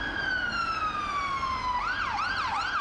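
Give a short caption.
Fire engine siren on a MAN TGM rescue pump sounding a slow rising-and-falling wail.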